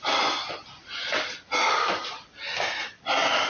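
A man panting hard, breathing in and out quickly and rhythmically, out of breath from a set of burpees.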